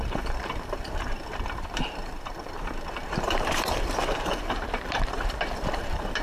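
Raleigh Ascent mountain bike rattling over a rough dirt trail: a low rumble with irregular clicks and knocks from the bike, a sharper knock about three and a half seconds in and another about four and a half seconds in.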